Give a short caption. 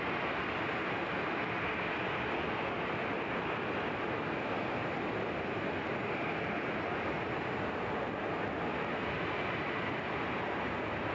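Boeing 737-800's CFM56-7B jet engines running with a steady, continuous rush.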